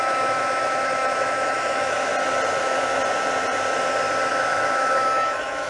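An embossing heat tool blows hot air, a steady whir with a thin whine, melting clear embossing powder on a stamped card. It gets quieter about five seconds in.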